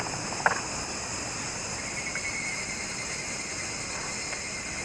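Steady high-pitched drone of insects, with two brief faint water splashes near the start as a small bass is let go by hand into the water.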